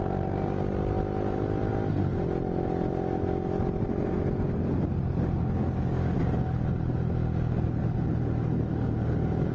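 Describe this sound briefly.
Yamaha R15 V3's single-cylinder engine running under way.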